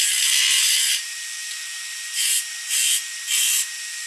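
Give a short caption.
Wood lathe spinning up with a rising whine.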